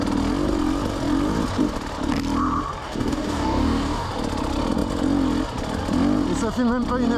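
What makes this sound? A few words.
motorcycle engine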